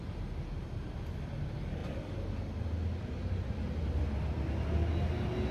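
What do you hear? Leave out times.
Road traffic noise on a busy city road: a steady low rumble of passing cars and motorbikes.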